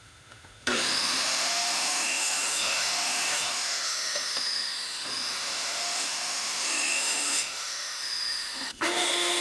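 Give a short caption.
Power-tool work on hardwood in three stretches.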